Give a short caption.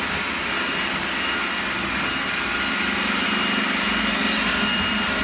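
Steady mechanical hum with a hiss and a few faint steady tones, like an appliance or fan running, with no distinct events.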